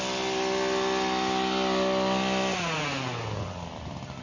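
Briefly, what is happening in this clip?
Small two-stroke engine of a gas-powered hedge/string trimmer running steadily at high speed.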